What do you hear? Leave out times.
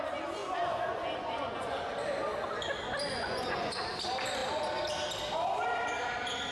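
Basketball game on a hardwood gym floor.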